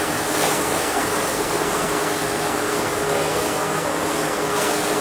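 Steady open-deck ambience on a cruise ship: an even hiss of wind and running water over a constant low hum of ship machinery.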